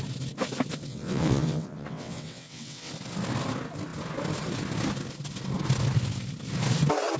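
Flat bristle brush scrubbing acrylic paint onto canvas: an uneven, grainy rubbing that comes and goes with the strokes.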